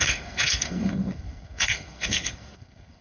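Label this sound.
toy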